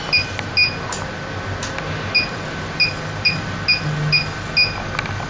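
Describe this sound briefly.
HIFU facial-lifting machine beeping as it fires a shot of ultrasound pulses.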